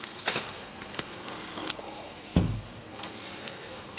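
Handling noise: scattered light clicks and knocks, with one dull thump a little past halfway.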